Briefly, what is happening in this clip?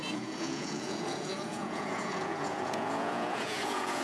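Cars launching off a drag-strip start line and accelerating hard down the quarter mile.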